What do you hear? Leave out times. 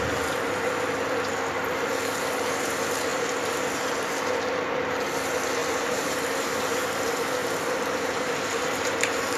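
Chopped tomatoes and spices frying and simmering in oil in a nonstick kadai, a steady sizzle over a steady low hum, with a few light clicks of a silicone spatula stirring.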